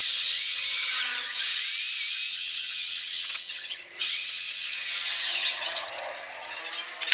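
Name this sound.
electric drill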